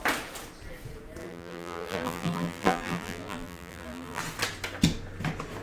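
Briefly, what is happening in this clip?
A cardboard trading-card box being handled and opened on a table.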